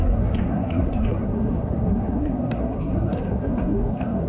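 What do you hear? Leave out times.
Kitten eating dry kibble from a bowl, with irregular small crunches and clicks of chewing.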